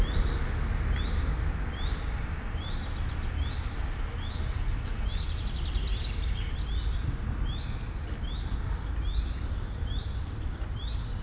all the mornings of the ... - jun 8 2013 saturday 09:19